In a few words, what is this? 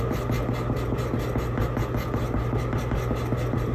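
colored pencil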